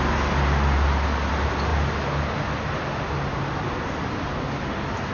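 Street traffic: a motor vehicle's engine runs with a deep low rumble that fades out about two and a half seconds in, leaving a steady wash of traffic noise.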